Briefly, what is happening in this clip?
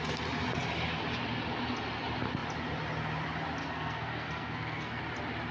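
Renault Duster AWD's diesel engine running steadily at low speed as the car moves off slowly, a low even hum with a few light clicks.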